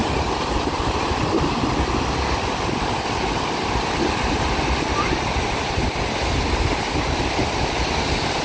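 Rough sea surf breaking and washing up a sandy beach: a steady rush of noise, with a low wind rumble on the microphone underneath.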